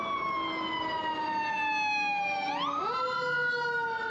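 Emergency vehicle siren wailing: its pitch falls slowly, then sweeps quickly back up about three seconds in and holds high.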